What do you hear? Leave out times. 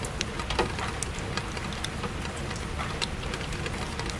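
Soft rain falling on window glass and into an empty bucket, with many separate drop ticks over a low, steady city hum of distant traffic.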